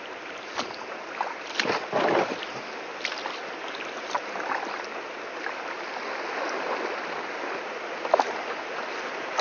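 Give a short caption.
Kayak running small river rapids.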